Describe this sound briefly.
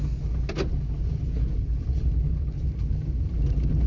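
Car driving down a bumpy dirt road, heard from inside the cabin: a steady low rumble of engine and tyres, with occasional short rattles and clicks as the car jolts.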